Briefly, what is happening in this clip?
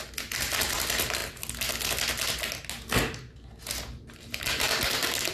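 Shiny plastic and foil candy wrappers crinkling and crackling as hands handle and squeeze them.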